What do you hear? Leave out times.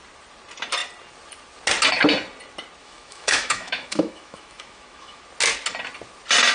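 Firewood being split on a homemade splitting machine.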